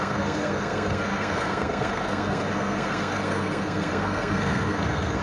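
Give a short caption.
A distant military helicopter hovering, its rotor and engine making a steady drone, with people's voices underneath.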